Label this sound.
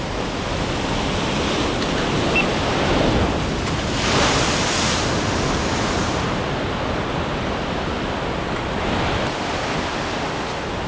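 ocean waves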